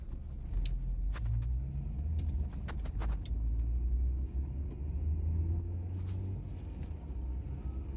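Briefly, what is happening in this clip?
Car driving on the road, heard from inside the cabin: a steady low rumble of engine and tyres.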